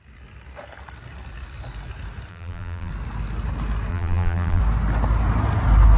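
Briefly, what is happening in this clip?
00 gauge model locomotive running along the track, a rolling rumble of wheels on rail and motor whirr.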